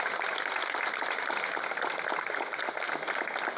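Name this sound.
applause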